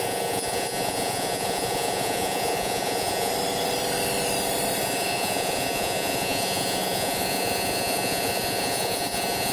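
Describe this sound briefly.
Handheld fiber laser cleaning system at work.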